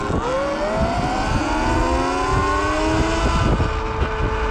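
Sur Ron X electric dirt bike's motor whining up in pitch as it accelerates hard in sport mode, then holding a steady whine at speed from about three and a half seconds in, over a low rumble.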